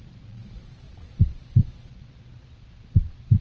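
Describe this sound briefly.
Slow heartbeat.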